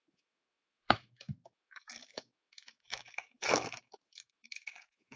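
Trading-card pack wrapper crinkling and cards being handled: a string of irregular crackles and rustles starting about a second in.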